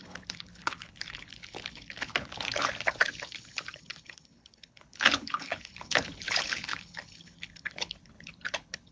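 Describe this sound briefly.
Soaked, mushy bar soap being lathered into thick foam: a continuous run of wet squelches and fine crackling foam pops.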